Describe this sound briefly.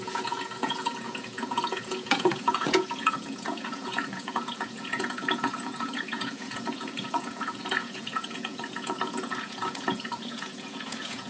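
Water running steadily into a sink, with many small drips and splashes, over a faint steady hum.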